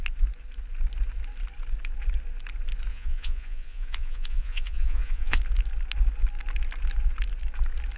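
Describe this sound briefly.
Mountain bike riding fast down a dirt singletrack: a steady low wind rumble on the microphone.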